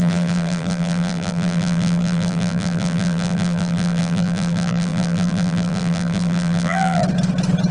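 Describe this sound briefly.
Homemade dragster's engine idling with a fast, even beat.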